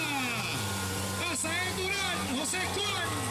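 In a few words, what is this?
truck engine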